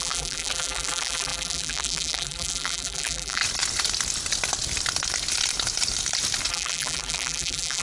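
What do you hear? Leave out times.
Campfire crackling with brisket sizzling in a frying pan.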